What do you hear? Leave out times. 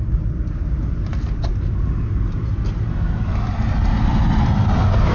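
A car drives past.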